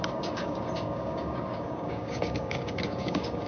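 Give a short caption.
Fingers dredging green tomato slices in flour and seasoned fish-fry breading in plastic bowls: soft, irregular scratching and ticking.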